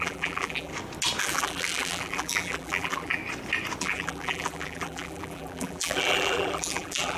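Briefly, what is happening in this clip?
Close-up eating sounds: noodles and broth slurped in repeated noisy bursts.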